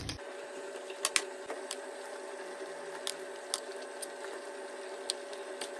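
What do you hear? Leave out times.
A steady hum holding two or three fixed tones.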